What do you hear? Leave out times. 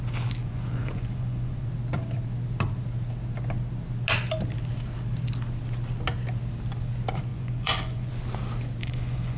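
Side cutters snipping the excess capacitor leads off the back of a freshly soldered circuit board.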